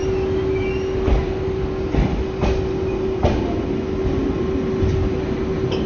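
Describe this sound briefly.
Double-deck TGV Duplex train pulling out of the station and gathering speed past the platform.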